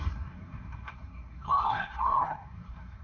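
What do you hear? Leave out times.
Puppy whining: high-pitched cries that glide down in pitch, in two short bouts.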